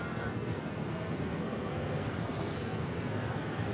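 Steady city road traffic noise, with a brief high squeal falling in pitch about one and a half seconds in.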